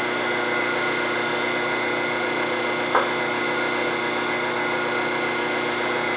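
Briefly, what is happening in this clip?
Taig benchtop metal lathe running steadily, a whine of several fixed tones.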